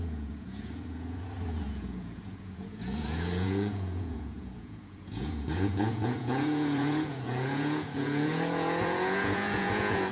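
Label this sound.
car engine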